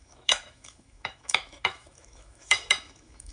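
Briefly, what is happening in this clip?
A person eating close to the microphone.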